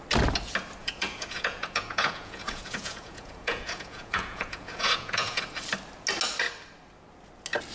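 Irregular metallic and plastic clicks and knocks from a screwdriver working the ABS wheel-speed sensor's sheathed cable free of its metal brackets and clips. The loudest knock comes about half a second in.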